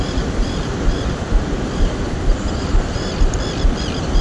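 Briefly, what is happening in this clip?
Wind buffeting the microphone over fast-flowing river water.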